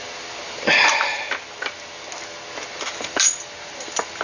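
Scattered clicks and knocks of a Mossberg ATR 100 rifle's barreled action being worked down into its stock and seated, with a sharp click about three and a half seconds in. The loudest sound is a short rush of noise about a second in.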